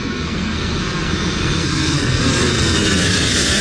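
Light propeller aircraft's piston engine running and growing steadily louder.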